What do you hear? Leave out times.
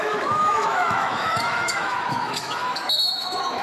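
Basketball game sound in a gym: a crowd of many voices shouting and cheering, with a basketball bouncing on the hardwood court.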